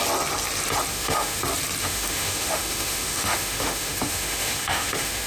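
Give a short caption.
Meat, onion and tomato paste sizzling in a non-stick frying pan as they are stirred together with a spatula, with scattered scrapes and taps of the spatula against the pan.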